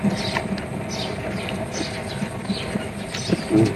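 Close-up chewing of noodles and raw leafy vegetables: soft wet crunching in short bites about twice a second, with a brief hum from the eater near the end.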